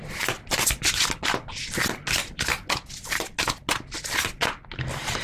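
A deck of oracle cards being shuffled by hand: a rapid, irregular run of sharp card slaps, about four a second, stopping shortly before the end.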